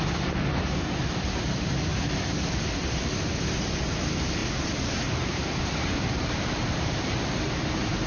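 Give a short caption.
Steady rush of rain.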